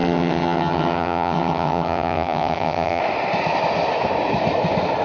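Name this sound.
diesel train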